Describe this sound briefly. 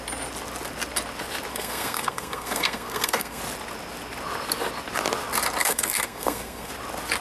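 Small metal parts clinking and scraping in irregular handling sounds: a metal washer and collar being slid over braided steel faucet supply hoses and up onto the faucet's threaded shank, with the hoses rattling.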